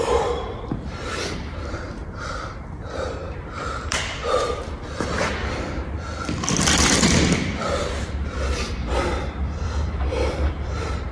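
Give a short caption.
A man breathing hard after a workout effort.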